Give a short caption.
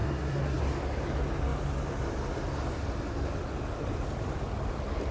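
Motorboat engine running out on the river, a steady low drone.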